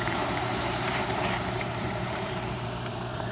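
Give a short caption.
N scale model freight train running on the layout's track.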